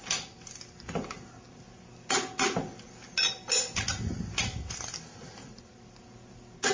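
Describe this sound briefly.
Ratcheting torque wrench working the tie-rod nuts of a waterjet intensifier up to their final 120 foot-pounds: four spells of quick ratchet clicks, one nut after another.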